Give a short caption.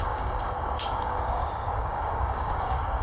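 Woodland birds singing in short high whistles.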